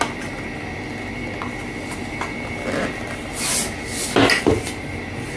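Plastic parts of a handheld vacuum cleaner knocking together as it is handled and its flexible hose is fitted into the inlet, with two sharp clicks about four seconds in.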